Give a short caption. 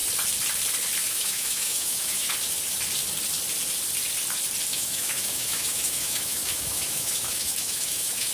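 Heavy monsoon downpour splashing onto a flooded brick patio: a dense, steady hiss of rain hitting standing water.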